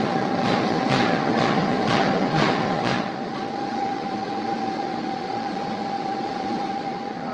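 Gas burner firing a glass furnace: a steady roar with a constant high whine running through it. For about the first three seconds the roar pulses about twice a second, then it settles into an even, slightly quieter roar.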